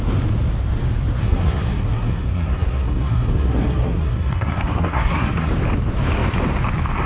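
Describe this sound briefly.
Steady wind noise buffeting an action camera's microphone as a mountain bike descends at speed over rough grass, with a few sharp knocks from the bike over bumps.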